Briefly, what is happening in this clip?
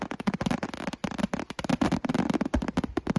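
Aerial firework shells bursting: a single loud burst with a fading crackle, a few more bursts.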